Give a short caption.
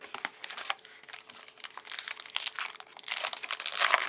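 A baseball card pack's wrapper being torn open and crinkled by hand.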